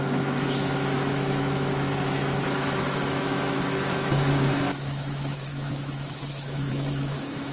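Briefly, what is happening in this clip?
Steady running hum and clatter of softboard mill machinery on the wet-forming line, with a low droning tone throughout.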